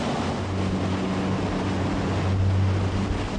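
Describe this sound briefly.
Motorboat under way at speed: water rushing and spraying along the hull and in the wake.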